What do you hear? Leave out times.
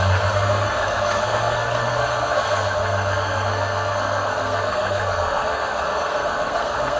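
Sound decoder in an O gauge model railcar playing a recorded diesel rail bus engine idling through the model's small speaker.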